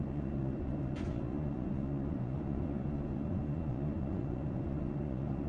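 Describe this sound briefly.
Boeing 787 Dreamliner cabin noise in the climb: the steady drone of engines and airflow, mostly a low rumble, with a faint high steady whine over it. A few faint clicks come through it.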